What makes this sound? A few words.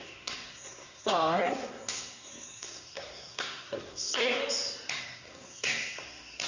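slaps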